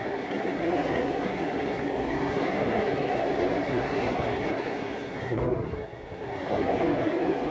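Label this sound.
freight train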